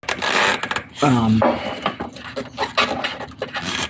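Strap wrench rubbing, creaking and scraping as it is heaved on a stuck oil filter housing cap, with a short strained grunt about a second in and scattered clicks after it.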